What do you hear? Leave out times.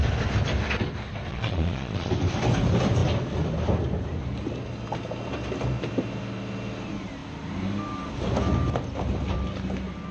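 Cat 966G wheel loader's diesel engine running and revving as it works the stone yard.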